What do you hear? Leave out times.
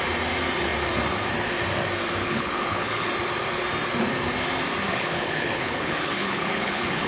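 Kenwood electric hand mixer running steadily, its beaters creaming butter and sugar in a plastic bowl.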